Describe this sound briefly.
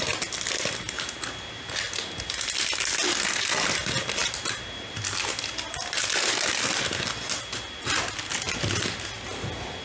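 Foil wrappers of 2021 Panini Select Baseball card packs being torn open and crinkled by hand.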